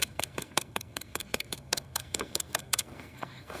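A plastic utensil repeatedly stabbing and scraping into backyard dirt while digging a hole: rapid short strikes, about five a second, that stop shortly before the end.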